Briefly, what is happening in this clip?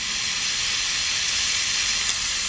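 Oxygen-fuel torch flame hissing steadily as it heats steel rebar in a vise toward red heat for bending.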